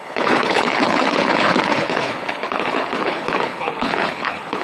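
A rapid barrage of aerial firework shells bursting: many sharp bangs in quick succession over continuous crackling. It sets in suddenly about half a second in, after a brief lull.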